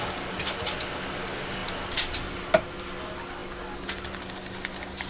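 Small kitchen handling noises: a spice shaker being shaken and aluminium foil crinkling under a hand as a whole fish is seasoned, scattered clicks and rustles over a steady low hum.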